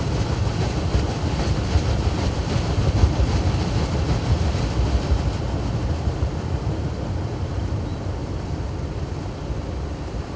the city, the country & me: march 19, 2011
Berlin, Germany, 19 March, 15:07